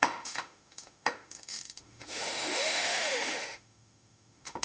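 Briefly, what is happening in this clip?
Plastic clicks and knocks as a Poulan Pro chainsaw's top cover is unfastened and lifted off.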